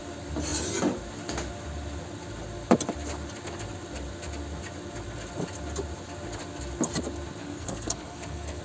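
Hollow-steel frame pieces and a marking square being handled on a workbench: a short scrape, then one sharp knock, then a few light clicks, over a steady low hum.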